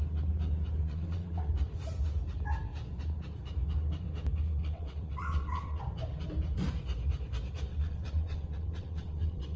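Sick nursing mother dog panting fast and steadily, about five or six quick breaths a second, over a steady low hum, with a brief high whine about five seconds in.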